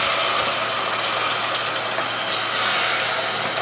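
Water poured from a steel tumbler into a hot stainless steel pressure cooker of dry-roasted little millet and split moong dal, splashing and hissing steadily as it hits the hot pan and grains.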